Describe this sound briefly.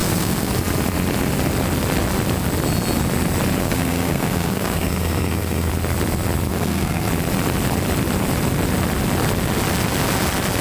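DJI Phantom quadcopter's four motors and propellers running in flight, heard close up from the camera mounted on the drone: a loud, steady buzzing drone whose pitch drifts slightly up and down.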